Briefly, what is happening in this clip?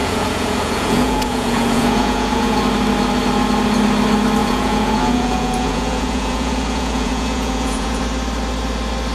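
Truck engines idling steadily.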